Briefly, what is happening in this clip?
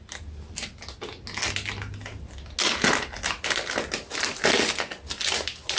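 Plastic packaging crinkling and rustling as it is pulled open and handled by hand.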